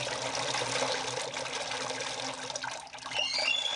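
Water pouring into a bowl of raw peanuts to soak them, a steady splashing run of water that eases about three seconds in.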